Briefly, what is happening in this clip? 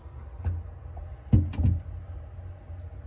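Commercial ice machine humming steadily just after being plugged in, with several dull knocks and a few light clicks.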